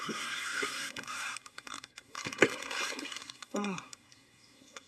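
Fishing rod and reel during the fight with a hooked blue catfish: a hiss for about a second and a half, then a run of small clicks with one sharp click in the middle. A short grunt of a man's voice comes near four seconds.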